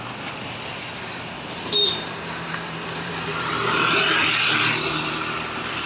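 A motor vehicle passing by on the road, getting louder to a peak about four seconds in and then fading. A short high-pitched beep sounds about one and a half seconds in.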